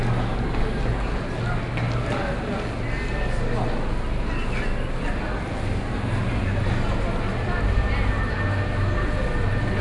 Laoximen Station, Shanghai - Walking through the station
Walking through the station, On the platform waiting for the train, Binaural recording, Zoom H6+ Soundman OKM II
3 December 2013, ~17:00